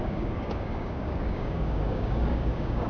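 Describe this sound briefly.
City street ambience: a steady low rumble of road traffic, with indistinct voices of passers-by.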